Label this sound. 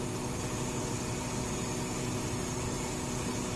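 truck engine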